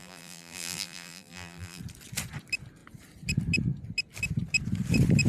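A hand scrapes and crumbles loose soil in a dig hole. From about halfway, a metal detector gives short high beeps several times, signalling buried metal: here a spent shotgun shell base.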